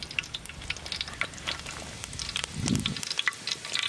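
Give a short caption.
Finely chopped shallot frying in hot oil in an aluminium pot, sizzling with a steady patter of small pops and crackles.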